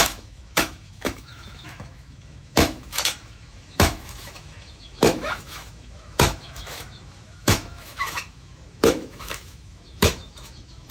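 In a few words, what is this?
knife chopping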